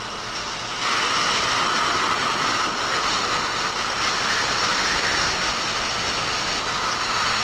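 Steady hissing rush of dental water spray and suction rinsing a freshly prepared tooth, getting louder about a second in.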